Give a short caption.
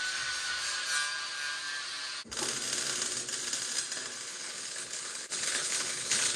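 Metalwork on an aluminum boat hull.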